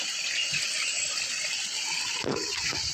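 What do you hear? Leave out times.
A small stream trickling steadily, with a steady high insect drone over it. A few brief louder sounds break in.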